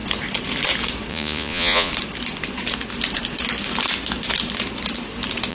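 Foil wrapper of a Pokémon Hidden Fates booster pack crinkling as it is torn open and handled, a dense run of small crackles with a louder one right at the start.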